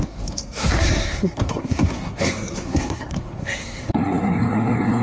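A run of sharp knocks and scrapes with a few short, faint squeaks. About three and a half seconds in it cuts to a steady low hum.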